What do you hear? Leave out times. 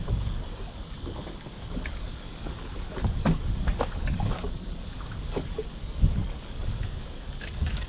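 Wind buffeting the microphone in gusts, a rumble that rises and falls, with scattered small clicks and knocks.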